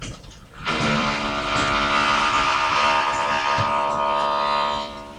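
A steady buzzing hum at one fixed pitch comes in about half a second in and lasts about four seconds before fading out.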